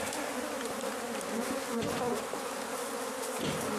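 A mass of honeybees buzzing steadily around a colony just exposed in a wall, with a couple of brief louder swells. The bees are upset and defensive after being disturbed.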